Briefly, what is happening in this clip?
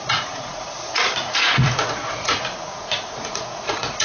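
Plastic K'nex rods and connectors clicking and snapping together as a model is assembled by hand, with light knocks of the pieces on a wooden table.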